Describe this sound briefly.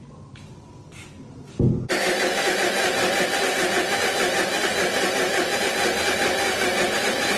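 A few light clicks and knocks.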